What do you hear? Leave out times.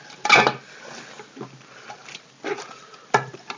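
Paint cans and painting supplies being handled: a string of light clicks and knocks.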